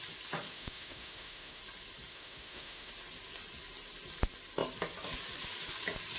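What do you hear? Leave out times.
Chopped red onions frying in hot oil in a stainless steel pot: a steady sizzle, with scattered sharp knocks as a wooden spoon stirs them against the pot.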